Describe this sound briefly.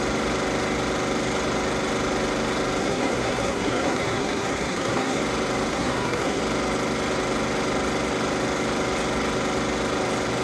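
Film projector running steadily, a continuous mechanical whir.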